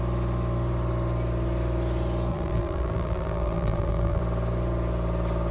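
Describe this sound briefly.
Farm vehicle's engine running steadily under way.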